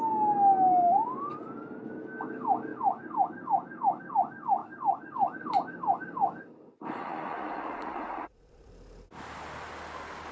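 Emergency vehicle siren over a low rumble. It gives one slow falling-then-rising wail, then a fast yelp of about three sweeps a second, and stops about six and a half seconds in. Street traffic noise follows.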